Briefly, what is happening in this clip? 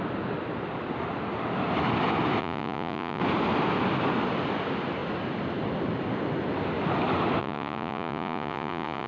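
Sea waves breaking on a sandy beach and washing up the shore.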